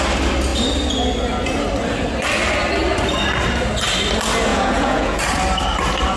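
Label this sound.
badminton racket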